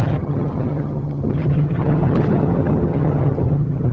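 Depth charges exploding underwater: a heavy rumbling blast that fades about half a second in, then a second long rumbling blast from about one and a half seconds in, with a further swell near the end.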